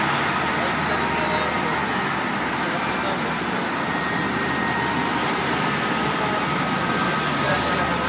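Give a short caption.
Steady, even wash of heavy road traffic heard from above: many slow-moving cars, minibuses and buses blending into one continuous noise.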